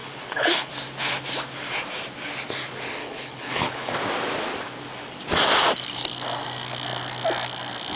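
Close breathing and snuffling with light rustles, and one short, loud burst of breath about five and a half seconds in.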